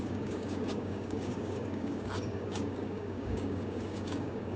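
Hands unwrapping a small item from its soft white packaging sheet, giving a few short crackles and rustles. A steady low hum runs underneath.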